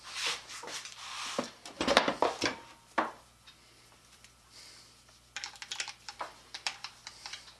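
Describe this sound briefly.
Irregular light clicks and knocks of a corded power drill being handled, its chuck being turned by hand.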